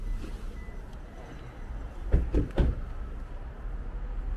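Low steady rumble of a car on the move, heard from inside the cabin, with two sharp knocks about two seconds in.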